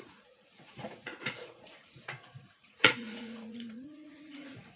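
Spoons clinking and scraping against plates and bowls during a meal. About three seconds in there is one sharp loud clink, followed by a held steady tone that steps up in pitch once and lasts about a second and a half.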